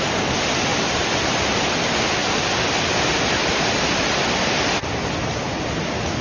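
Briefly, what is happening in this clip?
Whitewater rapids rushing steadily in a river running high after a rise in water level.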